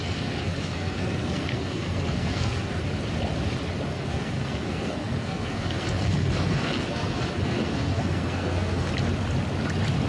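A passenger ferry's engines humming low and steady as it approaches, over waves lapping and light wind on the microphone.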